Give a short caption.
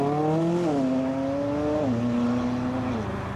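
A string of performance cars, among them a TVR Cerbera, accelerating away one after another. Each engine note climbs in pitch and drops back at every upshift.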